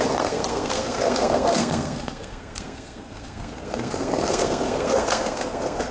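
Footsteps and shuffling of someone walking on a concrete floor with a handheld camera, with scattered sharp clicks; the sound dips for a second or so near the middle.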